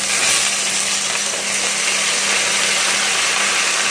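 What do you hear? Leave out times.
Cut pumpkin stems, pointed gourd and brinjal tipped into hot oil in a kadai.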